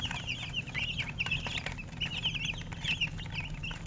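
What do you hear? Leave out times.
A crowd of baby chickens peeping nonstop, many short high chirps overlapping, while they peck at feed.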